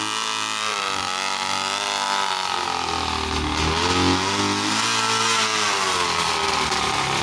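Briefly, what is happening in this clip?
Home-built buggy's 500cc two-stroke Ski-Doo snowmobile engine running as the buggy is driven along the street, its pitch rising and falling again and again with the throttle. It swells louder several times as the buggy comes close.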